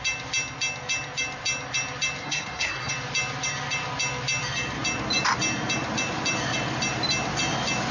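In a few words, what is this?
crossing bell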